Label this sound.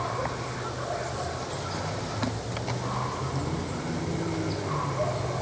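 birds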